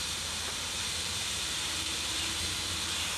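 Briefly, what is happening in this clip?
Airbrush spraying paint in long hissing passes, with two short pauses.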